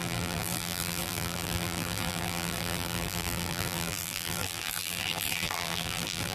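Parippu vadas (lentil fritters) deep-frying in hot oil: a steady sizzle that grows louder and rougher for a couple of seconds, starting about three and a half seconds in, as a slotted spoon turns them in the pan.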